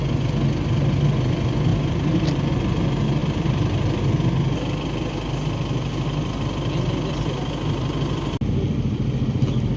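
An engine idling steadily, with a brief dropout about eight seconds in.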